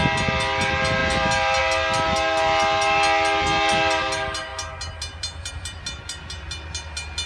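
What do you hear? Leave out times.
Approaching diesel locomotive's air horn sounding for a grade crossing.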